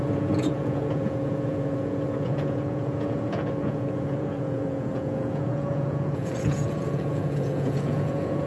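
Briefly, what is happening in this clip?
Komatsu hydraulic excavator running with a steady engine and hydraulic whine.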